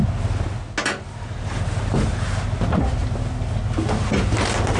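A handful of separate knocks and clunks of objects being handled, about six in five seconds, over a steady low hum.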